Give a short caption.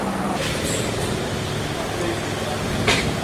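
A steady engine hum, like a large vehicle running nearby, under background voices, with a few sharp clicks.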